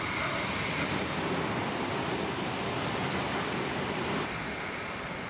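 Adelaide Metro 4000-class electric multiple unit passing through a station at speed without stopping: a loud rushing of wheels on rail and moving air, loudest as the cars go by, then dropping off suddenly about four seconds in.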